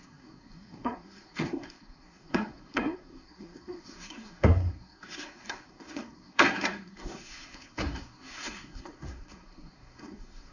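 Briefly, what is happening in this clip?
Irregular knocks, clicks and rubbing of an aftermarket air-intake housing being handled and pushed down into place on its grommets in a car's engine bay.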